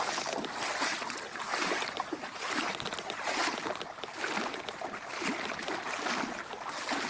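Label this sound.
water splashing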